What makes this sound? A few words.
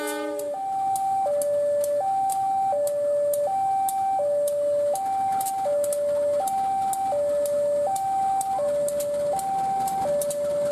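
level crossing alarm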